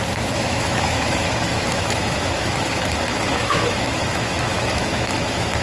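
Freshly added chopped cabbage sizzling in hot oil in a stir-fry pan: a steady hiss with a few sharp pops, the loudest about halfway through.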